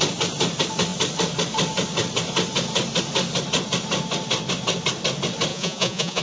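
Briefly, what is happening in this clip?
Steam traction engine hauling a tractor-pull sled: a steady hiss of steam.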